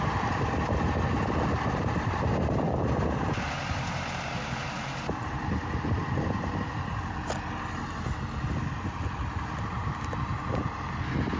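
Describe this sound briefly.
John Deere self-propelled high-clearance sprayer's engine running as the machine drives slowly.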